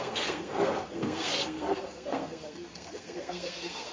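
Indistinct women's voices, with a few short scraping strokes of a ladle being worked through malpua batter in a large metal bowl.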